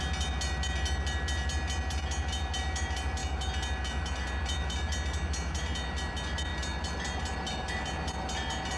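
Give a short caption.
An approaching Santa Fe diesel freight locomotive, its low engine rumble growing louder as it nears.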